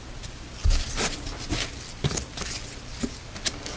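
Soft crackling and light clicks of a plastic-wrapped trading-card pack being torn open and its cards handled, with one sharper click about three and a half seconds in.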